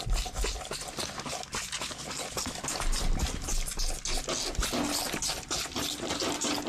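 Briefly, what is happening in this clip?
Two orphaned lambs sucking and slurping milk from bottles held one in each lamb's mouth: a quick, steady run of wet sucking clicks.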